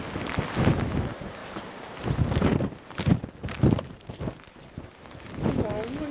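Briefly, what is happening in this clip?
Wind buffeting the camcorder microphone in irregular, rumbling gusts.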